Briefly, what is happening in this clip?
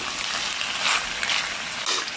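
A slotted metal spatula stirring and scraping macaroni in tomato sauce around a metal pan, with irregular scrapes and clinks, over a light sizzle of the sauce frying.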